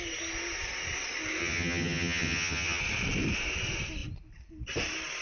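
6x6 RC rock crawler's electric motor and gear drive whining steadily as it drives, with a low rumble underneath; the whine cuts out about three and a half seconds in, comes back briefly, and stops again near the end.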